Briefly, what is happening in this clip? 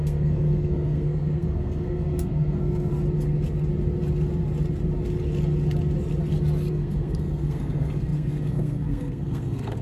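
Airbus A320-200 jet engines heard from inside the cabin during taxi, a steady droning hum.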